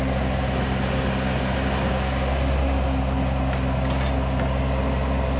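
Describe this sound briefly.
Diesel engine of a 6,000 lb mini excavator running steadily under load while the machine digs.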